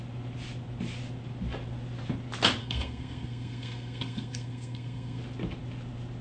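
Light handling noises, a few scattered clicks and rustles with the sharpest about two and a half seconds in, as pull strings are worked by hand on a cloth-wrapped handlebar on a table, over a steady low hum.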